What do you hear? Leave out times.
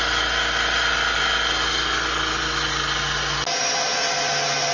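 Electric belt grinder running with an abrasive belt grinding a small steel piece: a steady motor hum under the hiss of the belt on the metal.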